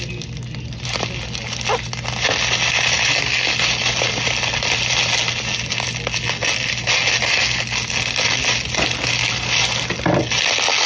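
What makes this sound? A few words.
bubble wrap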